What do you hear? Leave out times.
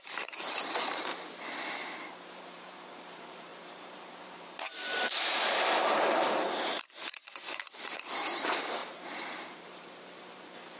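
Bigmax-X air rifle in .25 calibre (6.35 mm) firing handmade 2.9 g slugs.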